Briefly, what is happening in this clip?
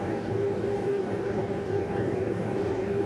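Electric tram standing still with its onboard equipment running: a steady hum with a few constant tones, heard from inside the tram.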